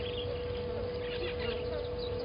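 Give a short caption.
Short, high bird calls at irregular intervals over a steady hum and a low rumble of background noise.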